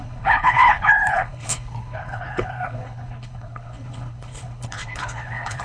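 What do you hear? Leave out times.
Chickens calling.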